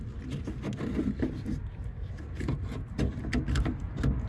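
Plastic wiring connectors being handled and pushed together at a tail light junction block: scattered small clicks and rubbing, with one sharper click near the end.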